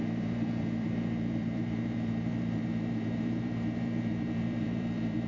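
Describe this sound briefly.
Steady cabin drone of a Boeing 767 in flight: the low hum of its twin jet engines and rushing airflow, with a faint high steady whine over it.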